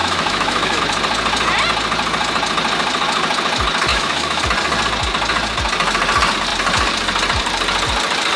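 Swaraj 735 FE tractor's three-cylinder diesel engine running at low revs just after being started. From about halfway in there is a regular low thump, two to three times a second.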